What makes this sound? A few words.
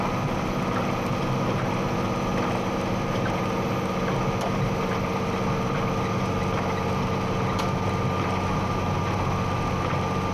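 truck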